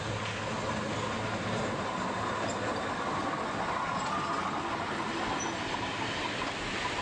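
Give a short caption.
Locomotive-hauled passenger train, led by the Metropolitan Railway electric locomotive Sarah Siddons, running through the station close by: wheels rumbling and clicking over the rails, growing gradually louder as the locomotive and coaches pass.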